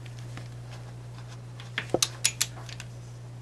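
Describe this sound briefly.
Torque wrench clicking on the small socket cap bolts of a 2006 Suzuki GSX-R600's engine cover as they are checked at their set torque.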